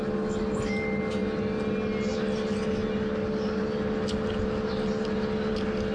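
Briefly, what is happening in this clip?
A person eating by hand.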